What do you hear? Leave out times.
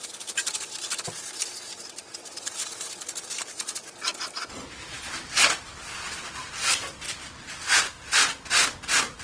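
Hand work on a seized small lawn-mower engine with its cylinder head off.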